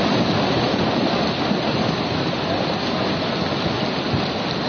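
Mudflow of wet mud and rock debris rushing steadily down and across the road: a loud, continuous rushing noise with no let-up.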